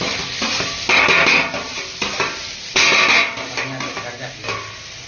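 Chopped tomatoes scraped with a spoon out of a steel bowl into a kadhai of hot oil and fried onions. They sizzle loudly in two sudden bursts, about a second in and again about three seconds in, with a lower sizzle between and after.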